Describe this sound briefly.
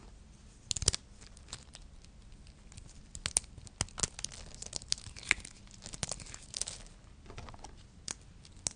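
Dry soap chunks and flakes crumbled and crushed between the fingers: a dense, irregular run of crisp crackles and crunches, with the loose pieces rustling.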